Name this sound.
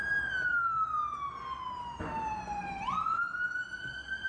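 siren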